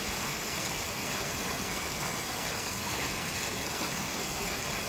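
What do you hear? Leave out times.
Heavy rain falling steadily, an even hiss of rain on wet surfaces.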